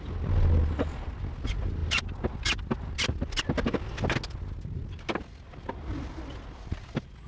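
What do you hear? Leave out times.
Irregular sharp knocks and clicks of wooden cabinet panels and tools being handled and set down, over low thumps and scraping.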